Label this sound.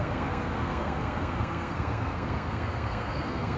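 traffic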